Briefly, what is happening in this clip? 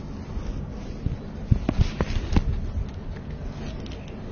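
Hands handling a cardboard earbud box and its packaging: scraping and rustling.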